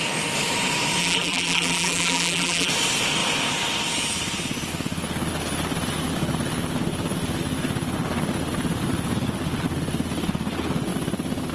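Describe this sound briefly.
NH90 helicopter's twin turboshaft engines running on the ground as the rotors spin up, with a steady high turbine whine.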